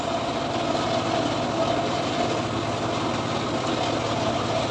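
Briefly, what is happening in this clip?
Homemade sliding-table circular saw running steadily and cutting mahogany logs.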